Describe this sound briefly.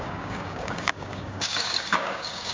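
Short bits of people's voices over a steady rushing noise.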